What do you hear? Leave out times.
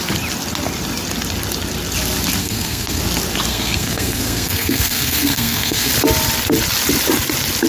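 Chopped onions with garlic, ginger and green chilli frying gently in mustard oil in a metal kadhai, a faint steady sizzle. A wooden spatula stirring the onions and scraping the pan makes scattered light knocks.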